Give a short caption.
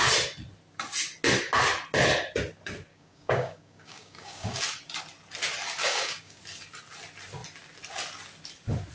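Food being packed by hand: plastic bags rustling and crinkling, with light knocks of plastic containers and utensils on a table.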